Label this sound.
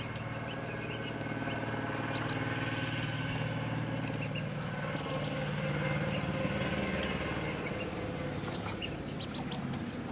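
duckling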